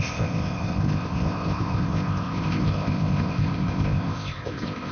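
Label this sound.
water faucet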